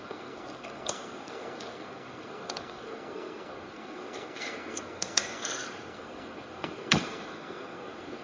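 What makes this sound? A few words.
fork and bowl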